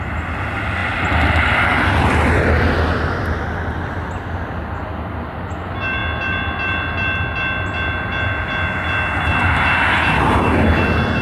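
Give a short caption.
Railroad grade-crossing warning bell ringing in a steady rapid pulse while the crossing gates lower.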